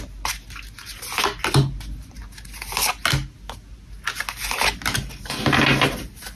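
Tarot cards being dealt by hand onto a table, each card snapping down in a short sharp click, several in the first half, with a longer rustle of cards sliding together about four and a half seconds in.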